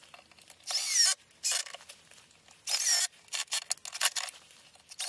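Cordless drill or power screwdriver driving screws into plywood, run in about six short trigger bursts with pauses between them.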